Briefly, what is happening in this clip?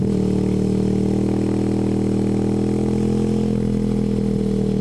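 Motorcycle engine running under way on the road, the revs climbing and falling as the bike rides through bends.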